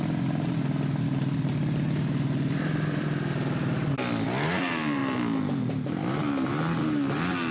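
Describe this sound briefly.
Honda Astrea Grand drag bike's single-cylinder four-stroke engine, fitted with a racing exhaust.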